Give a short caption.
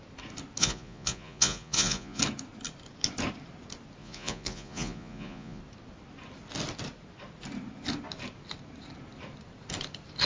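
Small steel parts of a miquelet flintlock clicking and clinking irregularly as they are handled and separated by hand.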